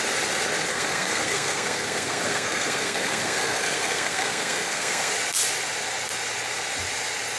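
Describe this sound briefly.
Ground fountain fireworks spraying with a steady hiss.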